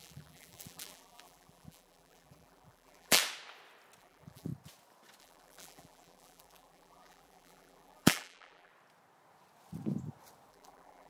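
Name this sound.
gunshot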